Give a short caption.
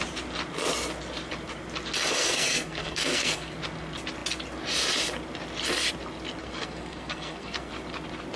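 Slurping noodles and sipping broth from a bowl of spicy noodle soup: a run of short slurps.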